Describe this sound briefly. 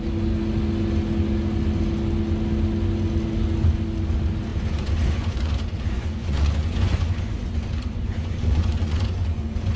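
Scania OmniCity double-decker bus on the move, heard from inside: the Scania DC9 diesel engine and ZF Ecomat 5HP500 automatic gearbox give a steady low drone.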